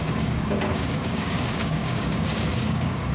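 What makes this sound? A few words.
water tap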